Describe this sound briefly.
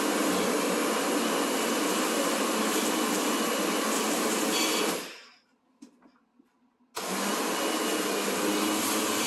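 Countertop push-button blender running, loaded with red lentils, tomato, onion and bell pepper being ground into a thick batter.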